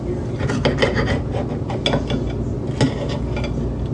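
Kitchen knife sawing through a thawed flounder fillet, with a rasping scrape and a few sharp knocks of the blade against the plate about a second apart.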